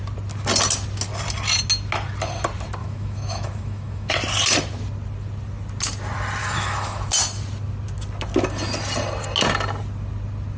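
Steel quick-release duct clamps clinking and rattling against each other in scattered bursts, with one sharp clink a little past the middle louder than the rest.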